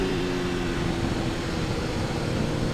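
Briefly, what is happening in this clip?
Honda CBR600F4i's inline-four engine heard on board at part throttle, with wind rushing past.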